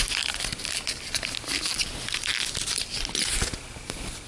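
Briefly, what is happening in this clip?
Thin plastic lid being worked off a small round plastic cup of wax melts, making an irregular run of crinkling and small clicks.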